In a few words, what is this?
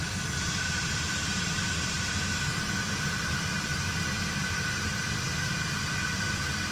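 blower fan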